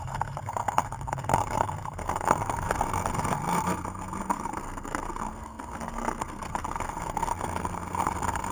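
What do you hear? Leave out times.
Citroën Saxo VTS's four-cylinder engine heard from inside the cabin under hard driving, with tyre and road noise.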